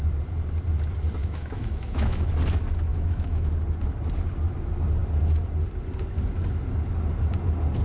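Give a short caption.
Steady low road and tyre rumble heard inside the cabin of a moving Waymo Jaguar I-Pace electric car.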